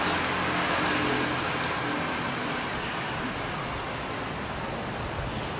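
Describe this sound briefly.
Steady outdoor background noise, a broad hiss.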